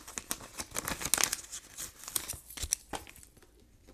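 Clear plastic sticker sleeves and sticker sheets crinkling as they are handled, with a small sticker label being peeled off. The crackle is dense for about three seconds and dies down near the end.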